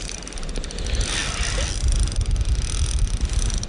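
Spinning fishing reel being wound in on a hooked squid, its gears giving a fine rapid ticking from about half a second in, with low wind rumble on the microphone.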